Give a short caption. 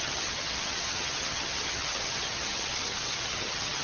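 Steady hiss of recording noise, brighter in the treble, with no other sound.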